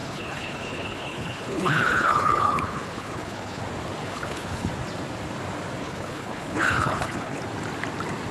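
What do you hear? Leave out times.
Steady rushing of wind and water around an outdoor swimming pool.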